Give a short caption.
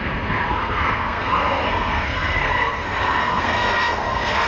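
F-35 Lightning II's single Pratt & Whitney F135 turbofan running during landing: a high whine over a broad jet roar, the whine sliding slowly down in pitch.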